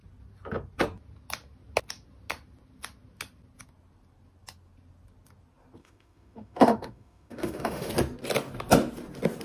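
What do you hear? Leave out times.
Light plastic clicks and taps, one after another, as cosmetic items and sample packets are set down in plastic organizers.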